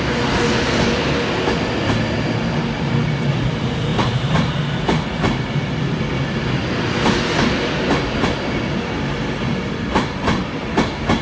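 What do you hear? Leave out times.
A train running on the rails: a steady low rumble with many sharp clicks of wheels over rail joints, the hum swelling and fading several times.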